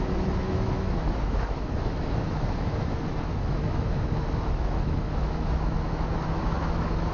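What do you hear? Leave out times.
Sport motorcycle ridden at road speed.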